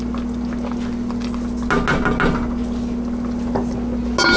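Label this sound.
pot lid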